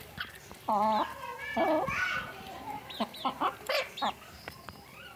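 Chickens clucking quietly as they peck at grain, with a few short calls, the loudest about a second in, and a run of short high chirps around three to four seconds in.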